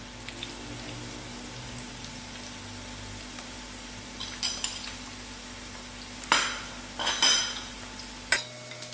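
Onions and curry leaves frying quietly in oil in a stainless steel pot as mixed masala goes in. Sharp clinks of a metal spoon on the plate and the pot come a few at a time, the loudest past the middle, then the spoon stirring in the pot near the end.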